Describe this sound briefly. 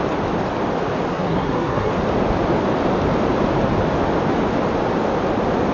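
Steady rushing noise with no distinct events, like wind blowing across the microphone.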